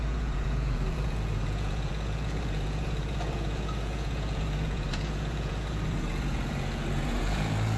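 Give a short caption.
Engine of a trailer-mounted screed pump running steadily as it works.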